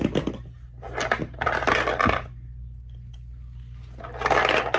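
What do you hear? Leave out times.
Hollow recycled-plastic shapes knocking against and dropping into a plastic shape sorter.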